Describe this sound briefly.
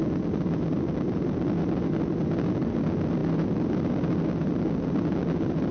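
Boeing 737-800's CFM56-7B turbofan engines at takeoff power, a loud steady roar heard from inside the cabin, with the rumble of the takeoff roll on the runway.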